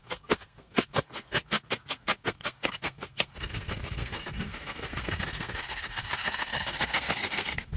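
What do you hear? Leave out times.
Hand tools digging earth.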